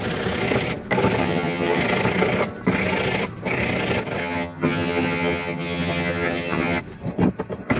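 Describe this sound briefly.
Hand sanding a knife's metal guard with abrasive paper: a steady rubbing scratch that breaks off briefly several times.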